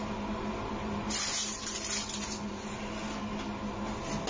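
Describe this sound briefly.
Kitchen utensils and dishes clinking and scraping in short, irregular bursts, over the steady hum of a running kitchen appliance.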